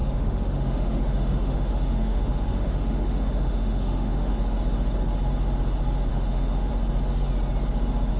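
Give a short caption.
Supercharged engine of a Sea-Doo Speedster 150 jet boat idling steadily.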